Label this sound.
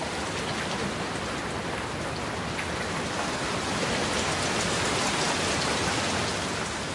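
rain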